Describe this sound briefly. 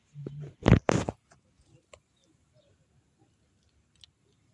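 Light rustling and crackling of fingers pulling small white mushrooms out of crumbly soil and rotting wood.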